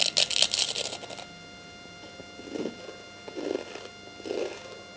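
Crunching bite into a crispy, paper-thin-layered Tibetan sanga bhaley cookie: a quick run of sharp crackles in the first second and a half, then softer closed-mouth chewing about once a second.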